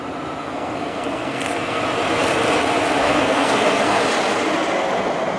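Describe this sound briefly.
SNCF BB 27000 electric locomotive (BB 27063) running light, without wagons, passing close by.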